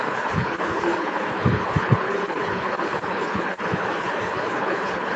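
Steady background hiss from an open call microphone, with a few soft low thumps about a half and one and a half seconds in.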